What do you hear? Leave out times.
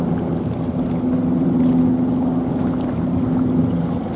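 Small coastal chemical tanker passing close by: the steady drone of its diesel engine, with water rushing along the hull.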